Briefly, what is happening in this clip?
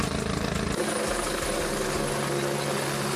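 Air ambulance helicopter flying low overhead, its rotor beat and engine running steadily.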